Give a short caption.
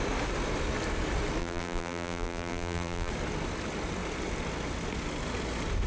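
Steady low rumble of road and traffic noise heard from a moving bicycle, with motor vehicles around.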